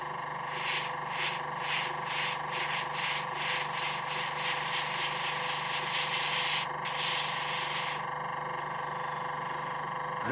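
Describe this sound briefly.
Airbrush spraying paint with a faint steady hiss of air.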